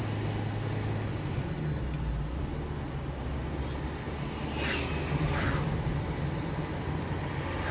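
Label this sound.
car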